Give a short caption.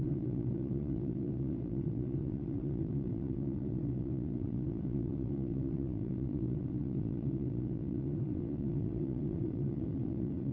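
Steady cabin noise inside a Boeing 737-800 in flight: a constant low rumble of airflow and its CFM56-7B turbofan engines, heard through the fuselage, that holds level without change.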